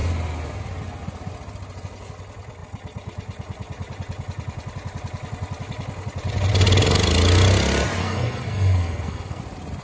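Kawasaki FE290D single-cylinder engine of a John Deere Gator running, throttled by hand at the carburetor linkage. It drops from a rev to a slow idle with distinct firing pulses, is revved up for about a second and a half about six and a half seconds in, blipped again near the end, and settles back without cutting out. It is running on a new ignition coil, which cured its loss of spark.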